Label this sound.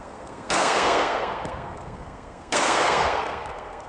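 revolver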